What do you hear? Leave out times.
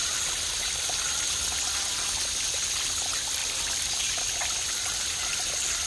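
Waterfall: a steady rush of water falling over rock, even and unchanging, with a thin steady high tone running underneath.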